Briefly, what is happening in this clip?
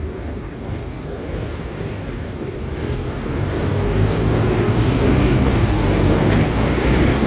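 City street traffic going by.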